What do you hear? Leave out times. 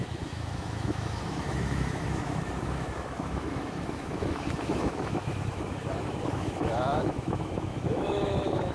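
Wind buffeting the microphone of a camera carried on a moving motorcycle, a steady rush that swells and dips in gusts, with the motorcycle's running noise underneath.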